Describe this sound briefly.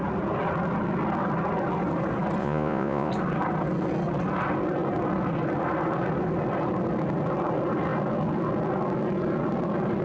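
Loud, steady drone of aircraft engines, holding level throughout.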